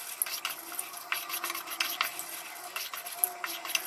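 Wooden spoon stirring a thin cornstarch, baking-soda and water mixture in a stainless steel saucepan, scraping the pan bottom in quick, irregular strokes. The constant stirring keeps the mixture from burning onto the bottom as it heats.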